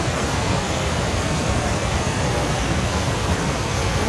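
Fountain water falling and splashing: a steady, even rush with no breaks.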